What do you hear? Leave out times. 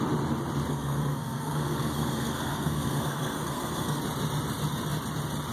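Supercharged 6.2-litre LSA V8 crate engine starting.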